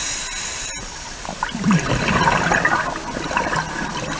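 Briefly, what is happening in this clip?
A scuba diver breathing underwater through a regulator.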